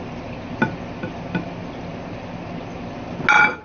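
Metal serving spoon working a soft, wet portion of chicken pie on a plate, with a few light taps and then one loud ringing clink of the spoon against the plate about three and a half seconds in.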